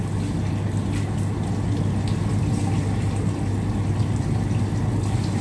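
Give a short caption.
Water running steadily from a hose, with a steady low hum underneath.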